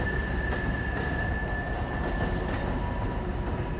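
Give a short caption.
Boxcars of a freight train rolling across a steel trestle: steel wheels squealing in several steady high tones over a low rumble, with occasional faint clicks, easing off slightly as the cars move away.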